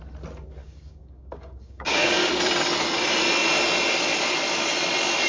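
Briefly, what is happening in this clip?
Electric miter saw (chop saw) cutting a 10-degree angle across a 2x6 board. A sharp click and handling noise come first.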